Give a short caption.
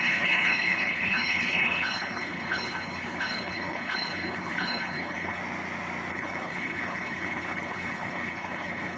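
Diesel locomotive of a MARC commuter train running with a steady low engine hum as the train moves slowly past.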